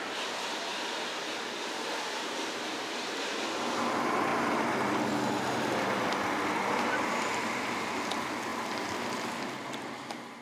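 Articulated lorry driving slowly past, its engine rumble and tyre noise coming in about three and a half seconds in over a steady background hum. The sound fades out near the end.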